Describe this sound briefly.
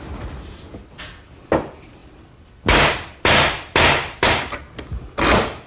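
Mallet knocking the glued mortise-and-tenon joints of a mesquite cabinet case together: a couple of lighter knocks.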